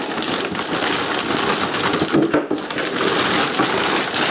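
Clear plastic packaging bag crinkling and rustling as it is handled and moved close to the microphone, a dense run of crackles.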